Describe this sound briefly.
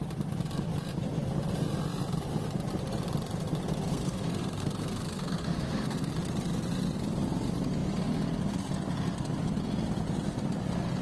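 Many motor scooter engines running together as a pack idles and pulls away.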